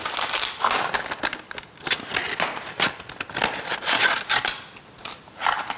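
Handling of packaging: a circuit board in a plastic bag and a cardboard box with paper inserts, giving irregular crinkling rustles and light clicks that thin out near the end.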